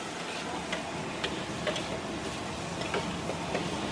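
Metal spatula knocking and scraping in a large wok of fried rice being stirred, a sharp clink every half second to a second, over a steady hiss.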